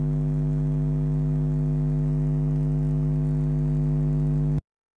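Steady low electrical-sounding hum with a stack of overtones, constant in pitch and level, that cuts off suddenly just before the end.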